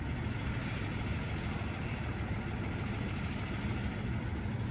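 An engine idling, a steady low hum with no change in speed.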